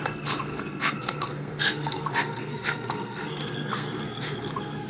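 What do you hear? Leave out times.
Scissors snipping through a paper plate: a run of short, irregular cuts.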